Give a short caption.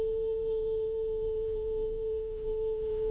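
A young woman's voice holding one long, steady high note on the drawn-out end of 'yee boi', so smooth it is almost a pure tone.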